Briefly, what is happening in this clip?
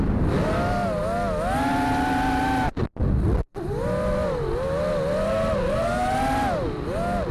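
The brushless motors and propellers of an FPV quadcopter whining, heard from the action camera mounted on the quad, the pitch rising and falling with throttle changes.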